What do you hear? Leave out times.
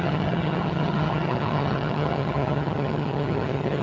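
Boeing 737-800's CFM56 jet engines running steadily at idle, an even rushing whine.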